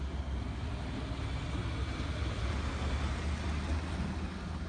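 Fire engine driving past close by: a steady low engine rumble with tyre noise on cobblestones, swelling slightly as it passes.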